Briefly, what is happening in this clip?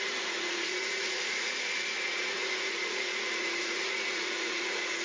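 Upholstery spray-extraction machine's vacuum motor running steadily, an even whine over a hiss as its hand tool sucks on the wet sofa fabric.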